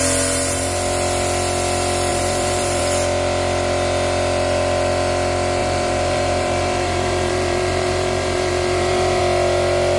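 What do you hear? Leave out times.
A machine running steadily with a constant hum.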